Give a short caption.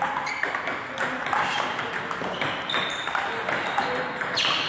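Table tennis balls clicking off bats and tables in rallies, the irregular hits coming from more than one table, with people talking in the hall throughout.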